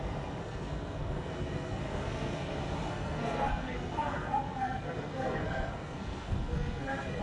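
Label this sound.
steam escape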